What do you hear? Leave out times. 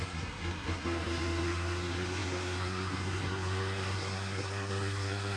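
Farm stock diesel pulling tractor running hard under load on the sled.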